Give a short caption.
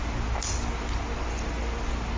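Close-up mouth sounds of eating fried chicken with the hands: chewing and lip smacks, with a few sharp clicks scattered through, over a steady low hum.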